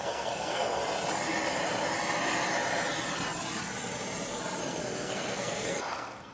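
Handheld butane blowtorch (Hotery BTS-8022 on a canister of butane) burning with a steady hiss and a thin high whistle while its flame chars the skin of fish collars. The flame is shut off about six seconds in and the hiss stops abruptly.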